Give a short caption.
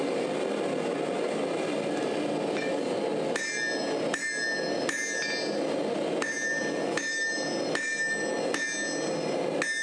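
Hand hammer striking red-hot steel on an anvil while forging a graver.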